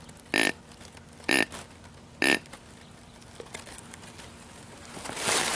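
Deer grunt call blown three times: short, buzzy grunts about a second apart. Rustling and handling noise builds over the last two seconds.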